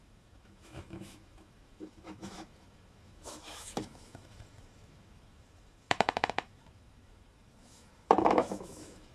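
Hands handling playing cards and a cardboard token sheet: faint rustles and taps, a quick run of about eight clicks a little past the middle, then a louder rustling scrape and two short taps near the end.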